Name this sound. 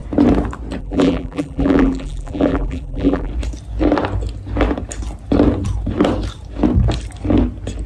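chewing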